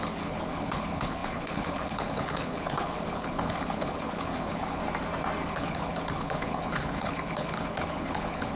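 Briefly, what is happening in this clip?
Typing on a computer keyboard: irregular runs of key clicks with short pauses between them, over the steady noise of a fan.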